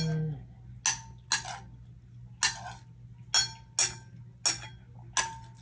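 Spoon and fork clinking against a plate while eating: about eight sharp, separate clinks at uneven intervals, each with a short ring.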